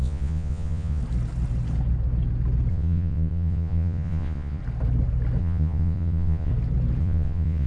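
A boat's engine running steadily with a low, even hum, mixed with wind on the microphone and water noise.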